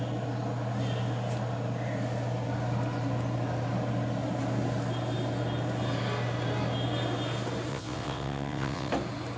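Steady low mechanical hum with a droning pitch, joined late on by two light clicks, typical of the plastic router being handled.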